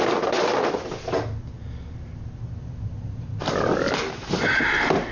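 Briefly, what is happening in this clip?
Cardboard figure boxes and packaging being handled and moved.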